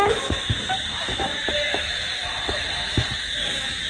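A brief pitched voice-like sound at the very start, then a quiet room with a few faint, scattered taps and knocks.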